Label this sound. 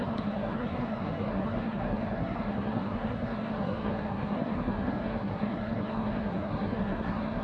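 tractor engine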